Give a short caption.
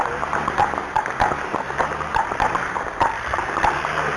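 Hooves of a Friesian and an Arabian horse clip-clopping at a walk on a wet tarmac lane, in a steady uneven rhythm.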